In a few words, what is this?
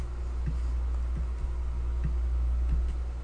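mouse click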